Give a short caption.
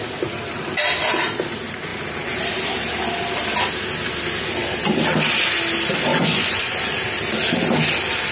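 Egg curry sizzling in a black iron karahi while a metal spatula stirs and scrapes the pan in several bouts of clinks and scrapes over a steady sizzle.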